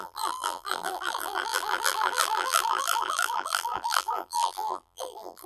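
Masked titi monkeys (Callicebus personatus) calling in chorus: a fast, continuous run of short rising-and-falling whooping notes, several voices overlapping, with a brief break a little after four and a half seconds in. It is their territorial call, which drives off rival males.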